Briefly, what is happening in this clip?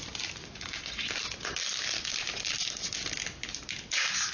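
Foil wrapper of a Panini Diamond Kings baseball card pack crinkling as it is handled and torn open.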